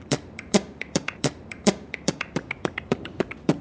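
A percussive beat of sharp clicks and snaps at about five a second, some with a low thud under them, like a beatboxed or finger-snap rhythm track.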